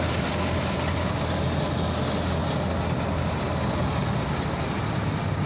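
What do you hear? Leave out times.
Tractor-driven wheat thresher running steadily as it threshes wheat: a constant low machine hum with a rushing noise over it.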